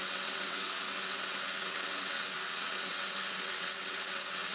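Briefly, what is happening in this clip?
Air-gas torch flame hissing steadily into a crucible while melting silver, with a steady hum under it.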